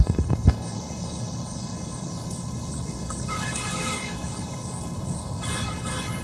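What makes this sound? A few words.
horn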